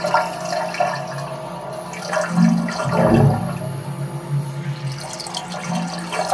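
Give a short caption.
Water rushing and gurgling in a washbasin drain during high-pressure drain jetting, over a steady hum with uneven louder surges.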